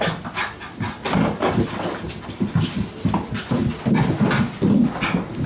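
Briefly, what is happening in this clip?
Puppies playing and wrestling: short, irregular bursts of small puppy noises mixed with scuffling and knocks.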